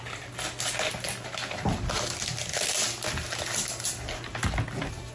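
Crinkling and rustling of a metallic bubble mailer being handled. Two dull bumps come about two seconds in and near the end.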